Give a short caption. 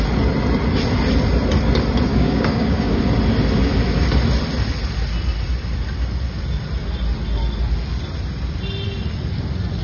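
Street-stall cooking noise: a steady low roar, with a steel ladle clinking and scraping against a wok and voices in the background.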